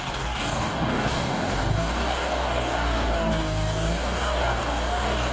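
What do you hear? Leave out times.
A few knocks and clatter.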